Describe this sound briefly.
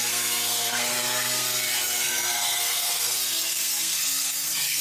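Angle grinder cutting into the steel lid of a 200-litre oil drum, a loud steady grinding of disc on metal.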